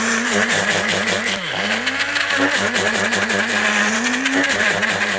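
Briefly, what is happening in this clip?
Small electric blade coffee grinder running, grinding sesame seeds toward a paste for tahini.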